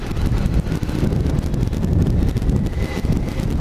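Wind buffeting the camera's microphone on a moving Kawasaki GTR1400 motorcycle, over the low, steady running noise of its inline-four engine and tyres.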